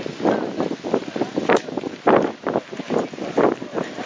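Voices of a gathered crowd talking over one another, with wind on the microphone and a sharp knock a little under two seconds in.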